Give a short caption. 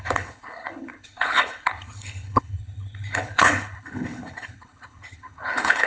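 Cardboard earphone box being opened by hand.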